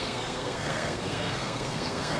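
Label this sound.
wildebeest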